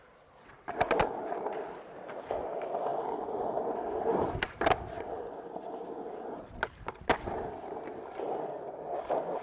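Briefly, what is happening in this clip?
Skateboard wheels rolling on rough concrete, with repeated sharp clacks of the board's tail popping and the deck landing.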